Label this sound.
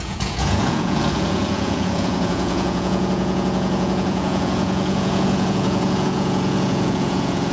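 car engine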